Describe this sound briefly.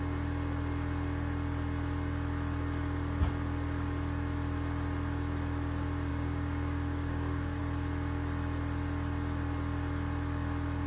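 A machine running steadily at an even, unchanging pitch.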